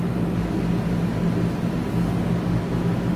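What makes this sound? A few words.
sizzling pan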